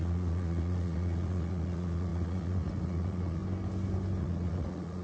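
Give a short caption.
Suzuki 15 hp outboard motor running at near-full throttle, pushing an inflatable boat on plane.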